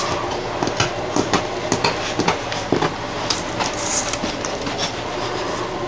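A beagle puppy's claws and nose tapping and scratching against a mirror: a scatter of light, sharp taps, about two a second, thinning out after about four seconds.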